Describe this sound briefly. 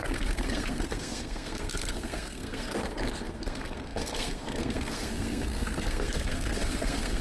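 Diamondback Release 3 mountain bike rolling downhill on a dirt trail: tyre noise and wind rumble on the action camera's microphone, with the chain and frame rattling over bumps and sharp knocks now and then.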